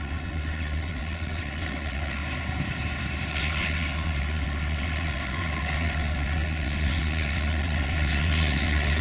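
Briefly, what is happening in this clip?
Diesel engines of a Romanian diesel locomotive and a Duewag BR628 diesel railcar running as the two trains approach side by side: a steady low drone that grows gradually louder.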